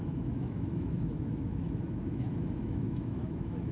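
Steady low cabin roar of a Boeing 737-800 in flight, heard inside the cabin from a window seat by the wing: the noise of its CFM56-7B turbofan engines and the airflow over the fuselage.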